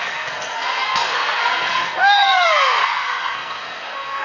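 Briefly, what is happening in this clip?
Sneakers squeaking on an indoor gym court during a volleyball rally.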